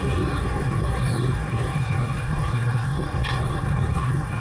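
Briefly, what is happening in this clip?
Steady machinery hum.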